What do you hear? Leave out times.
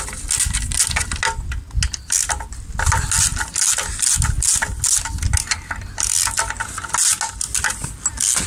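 Ratchet wrench clicking in quick, irregular runs as bolts are undone on a Chevy Spark 1.1 engine's oil pan.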